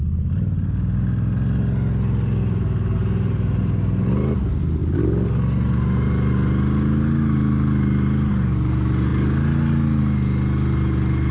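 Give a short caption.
ATV engine running under throttle.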